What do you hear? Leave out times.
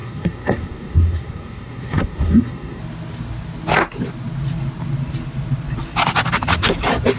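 Chef's knife slicing through eggplant and hitting the cutting board.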